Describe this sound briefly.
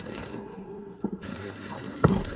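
Metal striking metal while the steel parts of a rice threshing machine are worked on.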